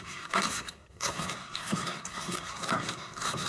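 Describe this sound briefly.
Chef's knife cutting thin slices of raw potato into strips on a wooden cutting board: uneven strokes of the blade through the potato, with sharp knocks each time the edge hits the board.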